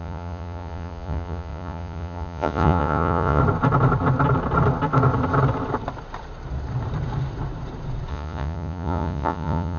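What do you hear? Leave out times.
Car road and engine noise as picked up by a dashcam: a steady low rumble.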